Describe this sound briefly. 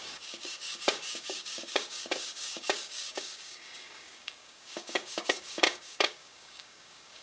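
Beeswax polish being rubbed by hand into a wooden mirror frame with a small pad: short scuffing strokes. They come in two spells.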